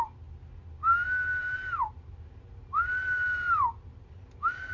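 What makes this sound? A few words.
whistling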